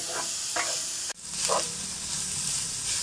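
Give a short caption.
Tofu and green garlic sizzling in a frying pan over a portable gas burner, with a wooden spoon stirring and knocking against the pan many times.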